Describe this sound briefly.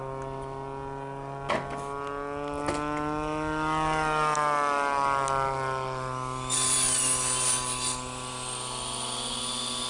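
DLE 20 single-cylinder two-stroke petrol engine of a radio-controlled model plane in flight, its buzzing note rising and falling in pitch with throttle and passes.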